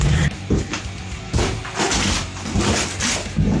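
A few faint knocks and clicks of handling, spread across a few seconds, the sharpest about one and a half seconds in.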